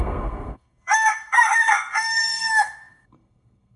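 A rooster crowing about a second in: a cock-a-doodle-doo of three notes at a steady pitch, the last one held for most of a second. It is preceded by a short burst of noise.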